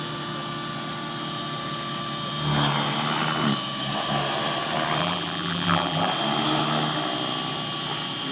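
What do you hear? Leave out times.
Several radio-controlled model helicopters flying at once, their engines and rotors making a steady whine of several overlapping pitches.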